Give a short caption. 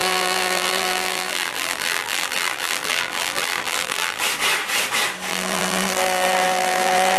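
Carbon fibre sheet being machined: a few sharp clicks.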